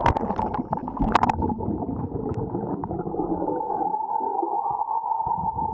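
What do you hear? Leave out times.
Underwater sound picked up through a camera's waterproof housing: a steady, muffled rumble and gurgling with faint scattered clicks.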